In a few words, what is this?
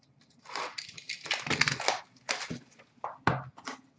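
card pack wrapper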